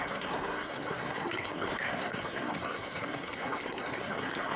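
Thick first coconut milk pouring from a steel cup into a pot of stew, with a steel spoon stirring it in and now and then clicking against the pot, sharpest about two seconds in.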